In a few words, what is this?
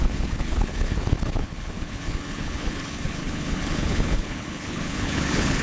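snowmobile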